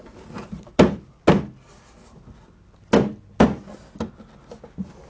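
Rubber mallet tapping a sheet of drywall held against stud framing: two pairs of sharp knocks about half a second apart, with a few lighter taps between them. The taps press marker points on the electrical boxes into the back of the panel to mark the cutouts.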